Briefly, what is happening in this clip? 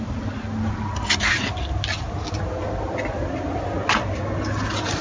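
Leaves and stems of a passionfruit vine brushing and rustling as they are pushed aside by hand, with a few brief scrapes and clicks, over a low steady hum.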